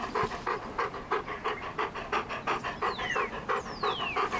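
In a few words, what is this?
dog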